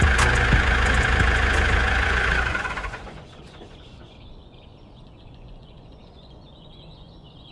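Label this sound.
engine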